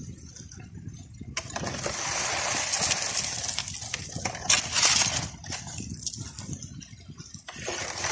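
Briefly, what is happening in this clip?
Gravel shovelled into a pump-fed highbanker: the shovel scraping and stones clinking, with three long stretches of rushing water as the load is washed down the sluice.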